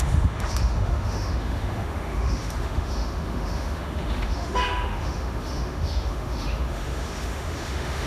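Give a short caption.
Steady low rumble of wind on the microphone and city traffic while cycling down a street.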